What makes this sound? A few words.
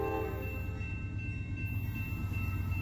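train horn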